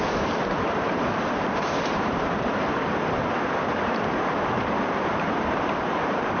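Steady rushing noise of wind and moving river water, even throughout.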